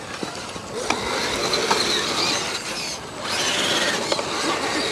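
Electric RC scale rock crawler's motor and geared drivetrain whining as it climbs a rock face, with its tires scrabbling on the stone. The whine eases off briefly about halfway through, then picks up again.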